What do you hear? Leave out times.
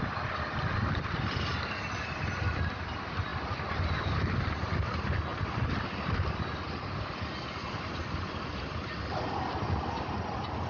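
Continuous road noise of a moving vehicle, heard from inside through an open window: engine, tyres and wind rush, with no break.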